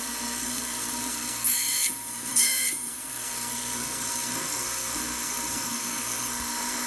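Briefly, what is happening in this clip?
Key-cutting machine running steadily.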